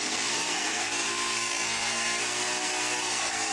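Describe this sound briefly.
1968 Chevelle drag car's engine revved high and held during a burnout, with its rear tyres spinning.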